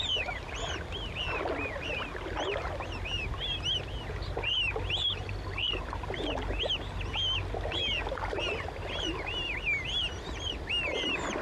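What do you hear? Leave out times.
A gosling peeping rapidly and continuously, with short repeated rising-and-falling cheeps.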